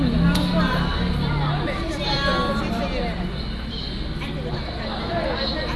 陳氏宗祠, Jincheng Township - In front of the traditional architecture
In front of the traditional architecture, Traffic Sound
福建省, Mainland - Taiwan Border